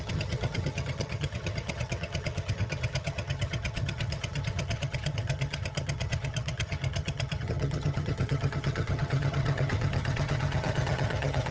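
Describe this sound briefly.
Kubota RT140 single-cylinder diesel engine on a tractor, running steadily with a rapid, even firing beat.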